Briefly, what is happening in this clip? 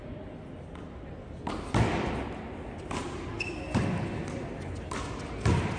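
One-wall handball rally: a rubber ball slapped by hand, hitting the front wall and bouncing on the court, a string of sharp smacks that echo in a large hall.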